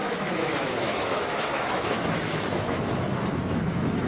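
MiG-17PF jet fighter's turbojet passing at full power, its whine falling in pitch as it goes by, then a loud steady rumble as it climbs away with the afterburner lit.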